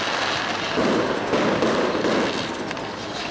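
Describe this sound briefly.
Fireworks display: aerial shells bursting with about four loud bangs, over steady crackling.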